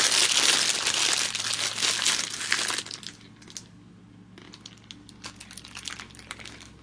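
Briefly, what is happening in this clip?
Paper wrapper of a McDonald's Samurai Mac burger crinkling as it is unwrapped.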